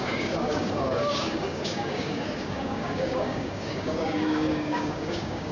Ostbahnhof - Eingangsbereich / entry area
22.03.2009 17:25 Berlin Ostbahnhof, Eingangsbereich / entry area, sunday afternoon, crowded